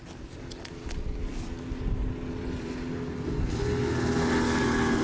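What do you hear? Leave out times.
A motorboat engine approaching, its steady hum growing louder.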